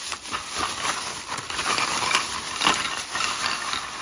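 Thin clear plastic bag crinkling and rustling as it is untied and pulled open by hand, with many small crackles.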